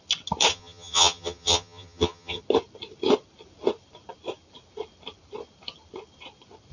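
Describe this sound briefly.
Close-miked chewing of crispy fried food.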